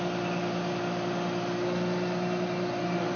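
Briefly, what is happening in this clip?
Mobile crane's diesel engine running steadily under load.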